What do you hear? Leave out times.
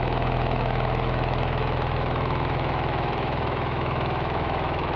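An engine idling steadily close by, a constant deep running hum with no revving.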